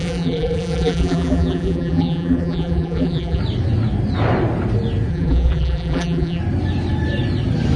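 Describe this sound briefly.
Background bird calls.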